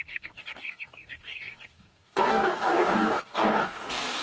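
Three-week-old meat chickens peeping rapidly for about two seconds. After a short pause, water from a garden-hose spray wand rushes into an empty plastic five-gallon bucket, settling into a steady hiss about three and a half seconds in.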